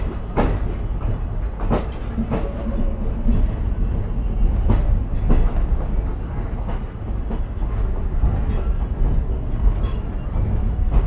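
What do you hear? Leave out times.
Third-class passenger train running, heard from aboard: a steady low rumble of the wheels and carriage.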